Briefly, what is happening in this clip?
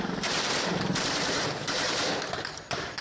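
Close, very loud automatic gunfire in long bursts.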